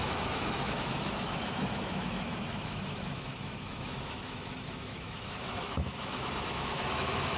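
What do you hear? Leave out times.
Vintage Cadillac's engine running with road noise, heard from inside the car while driving.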